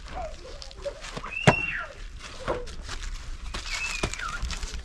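A few short high chirping animal calls, one or two falling in pitch, with one sharp knock a little over one and a half seconds in.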